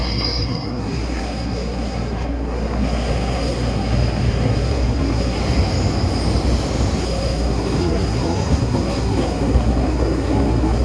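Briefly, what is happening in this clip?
MTR Island Line M-Train running underground, heard from inside the car: a steady loud rumble of wheels on rail.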